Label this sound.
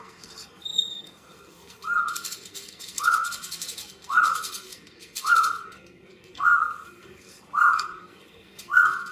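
bird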